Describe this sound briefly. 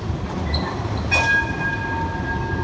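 Combino tram passing close on a curve.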